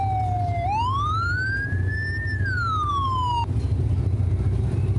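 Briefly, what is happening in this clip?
New police-style siren horn on a 2006 Yamaha Mio Sporty scooter wailing in slow sweeps.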